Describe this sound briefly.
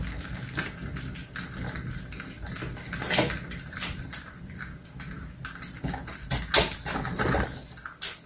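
Turntable spinning a paint-covered ceramic tile: a faint rumble with a dense, fine clicking rattle.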